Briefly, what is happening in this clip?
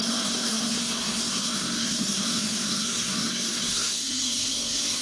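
A 2x72 belt grinder running a 40-grit belt with an AEB-L stainless steel knife blade pressed against it, giving a steady, loud grinding hiss over the motor's hum.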